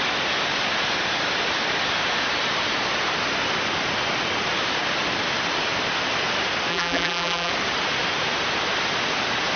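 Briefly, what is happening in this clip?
Soda wash nozzle blasting soda media into a plugged radiator core: a loud, steady hiss that does not change throughout.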